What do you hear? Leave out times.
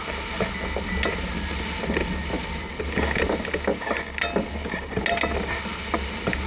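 Flight variometer beeping: short tones whose pitch steps up and down as the climb rate changes, over a steady rush of airflow, with scattered sharp clicks and knocks.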